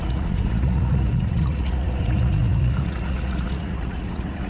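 Suzuki outboard engine idling as a low hum, with water sloshing and trickling at the stern; the engine hum drops away about three seconds in.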